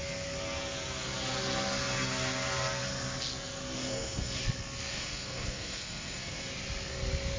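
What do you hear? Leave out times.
Align T-Rex 250 electric RC helicopter in flight: a steady whine from its motor and rotors, with a hiss that swells and fades.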